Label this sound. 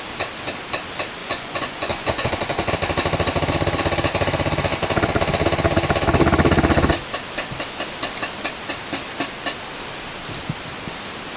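paintball marker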